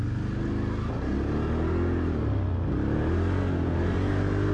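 Can-Am 570 ATV's V-twin engine running as the quad is ridden over dirt, its pitch dipping and rising a few times as the throttle is eased off and opened again.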